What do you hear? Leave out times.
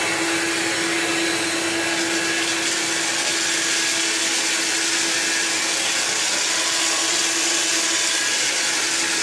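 Hoover LiNX Signature 18-volt cordless stick vacuum running steadily: a hum under a loud, high hiss of rushing air.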